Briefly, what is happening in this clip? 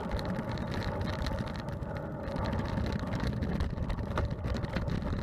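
Mountain bike riding fast down a dirt forest trail, heard from a camera mounted on the bike or rider.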